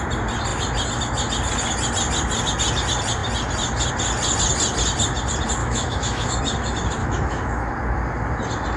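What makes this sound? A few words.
bird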